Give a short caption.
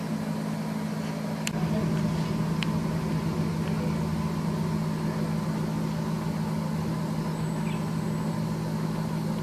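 A steady low machine hum, like an idling engine, with a thin higher tone above it.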